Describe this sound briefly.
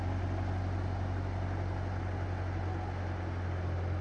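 Ferguson TO35 tractor's four-cylinder gasoline engine running at a low, steady speed as the tractor rolls off the trailer ramps and drives forward.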